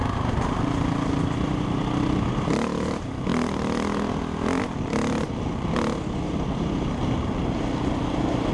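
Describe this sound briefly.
2007 KTM 450 EXC single-cylinder four-stroke enduro engine running while riding a dirt trail, its revs rising and falling, with short bursts of clatter from the bike a few times.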